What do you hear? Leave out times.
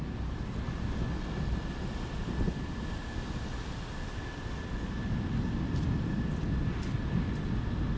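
Steady low rumble of road traffic on a rainy street.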